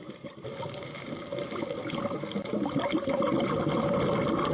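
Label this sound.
scuba bubbles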